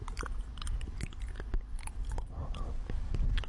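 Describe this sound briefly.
A cat chewing on a black cable, its teeth making irregular sharp clicks on it.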